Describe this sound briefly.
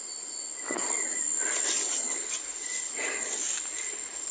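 Footsteps and rustling through leafy undergrowth: irregular soft snaps and brushing.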